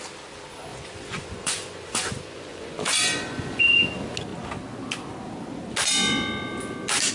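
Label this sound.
pistol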